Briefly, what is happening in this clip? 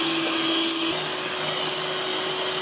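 Electric hand mixer running, its beaters whipping cream in a glass bowl.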